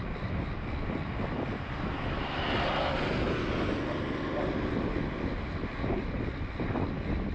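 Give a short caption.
Riding noise from a mountain bike on the move: a steady rush of wind on the action camera's microphone and rolling tyres.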